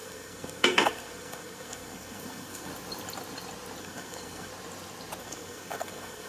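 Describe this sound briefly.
Stündenglass gravity bong turned over by hand.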